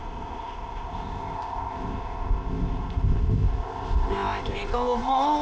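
Wind buffeting a handheld camera's microphone: an uneven low rumble that swells about halfway through. A voice comes in near the end.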